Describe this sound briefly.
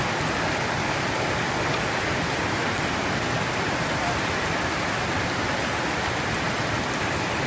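Heavy tropical rain pouring steadily onto a concrete yard and plants: an even hiss at a constant level, with a few sharper drop hits.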